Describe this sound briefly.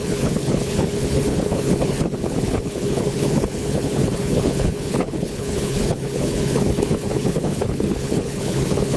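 Speedboat engine running at a steady cruising pitch, with wind buffeting the microphone.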